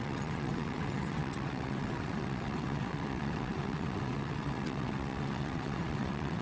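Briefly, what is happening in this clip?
Engines of a rice combine harvester and a tracked rice-carrying crawler running steadily at close range.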